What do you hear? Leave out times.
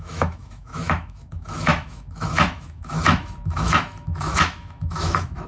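Kitchen knife chopping on a cutting board in regular strokes.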